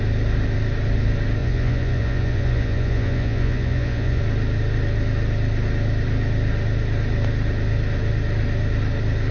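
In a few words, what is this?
car engine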